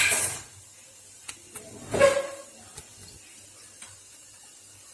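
Small pan of ghee heating on a gas stove with a faint steady hiss. Two short, louder noises come near the start and about two seconds in.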